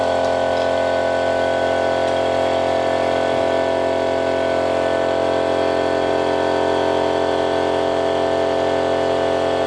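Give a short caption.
Steady drone of a running machine motor in a press workshop, several steady tones at once with no change in speed or load.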